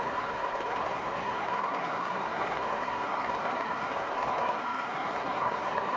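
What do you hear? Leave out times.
Milling machine spindle running with an end mill cutting pockets in a metal part. The sound is a steady whine with one strong, even tone.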